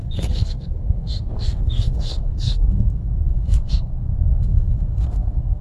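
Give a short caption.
Small birds chirping.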